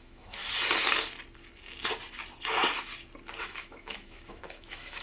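Close-miked bites into a saucy toasted Subway Italian BMT sub and chewing, loudest in two noisy bursts about a second and about two and a half seconds in.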